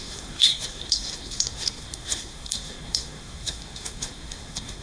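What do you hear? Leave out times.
Clear yellow glitter slime being stretched and squeezed by hand, giving a run of sharp, sticky clicks and small pops.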